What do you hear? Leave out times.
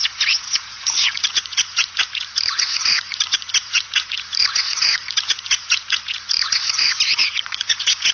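Edible-nest swiftlets calling as a flock.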